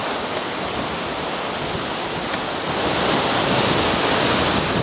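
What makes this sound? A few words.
wind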